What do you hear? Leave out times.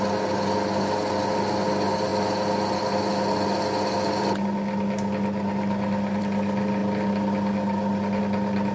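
Centre lathe running steadily under power.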